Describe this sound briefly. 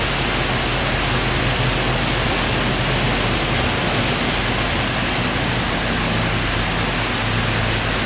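Passenger coaches of a KTM intercity train rolling past close by: a steady rushing of wheels on rail with a low hum underneath, easing slightly as the last coach goes by.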